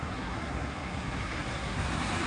Sound effects > Vehicles
A car passing by from distance near insinnöörinkatu 60 road, Hervanta aera. Recorded in November's afternoon with iphone 15 pro max. Road is wet.
rain, tampere, vehicle